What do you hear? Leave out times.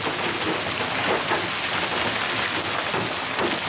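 Heavy hail coming down steadily, pelting the pavement and parked cars with a dense, unbroken patter of small hits.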